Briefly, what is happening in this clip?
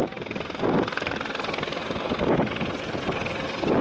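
Bell 412 twin-turbine helicopter flying low and hovering, its rotor and turbine noise loud and continuous.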